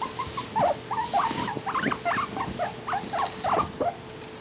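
Guinea pig squeaking while being stroked: a rapid, uneven run of short chirping squeaks, several a second.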